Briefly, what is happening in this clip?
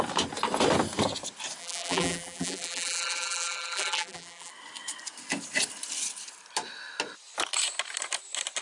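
Irregular scrapes, rubs and knocks of hands and tools working on an air handler's sheet-metal cabinet and drain pan.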